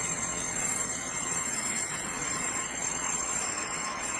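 Jet airliner's turbine running steadily: a constant rush with a thin steady whine over it.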